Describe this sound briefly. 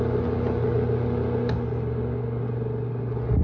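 Honeywell desk fan running steadily: a low motor hum under a rush of air, now spinning properly with the hair wrapped around its motor shaft cleared away.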